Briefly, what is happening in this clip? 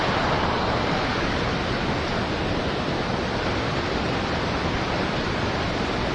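River rapids below a dam rushing steadily, an even, unbroken roar of moving water.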